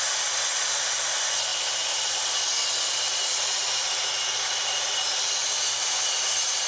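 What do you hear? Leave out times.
Large vertical band saw running and ripping a timber plank fed along its table, a steady, high-pitched whine and hiss from the blade cutting through the wood.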